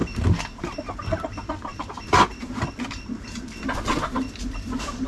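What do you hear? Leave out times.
Native chickens clucking.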